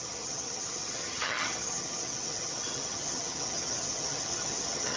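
Steady hum and high hiss of factory machinery at a steel-processing machine, with two short hisses, a louder one about one and a half seconds in and a fainter one near the end, as the machine's cylinder moves.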